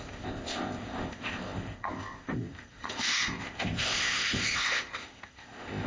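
A 50 mm AAC (aerated concrete) panel being handled into place against wall battens, with knocks and scraping as it is shifted and pressed in. About halfway through there is a sharp loud scrape, followed by about a second of steady rasping.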